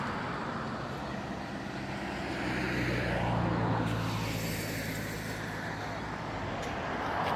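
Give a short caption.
Road traffic passing close by: several vehicles, trucks among them, go past one after another, each swelling and fading away.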